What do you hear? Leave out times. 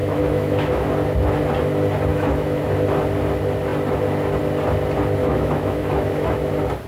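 Candy front-loading washing machine tumbling a wash load: after a single click.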